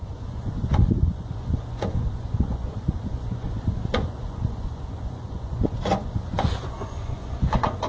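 Scattered light clicks and knocks of hands and tools handling wiring inside a metal breaker panel, over a low handling rumble, with a cluster of quicker clicks near the end.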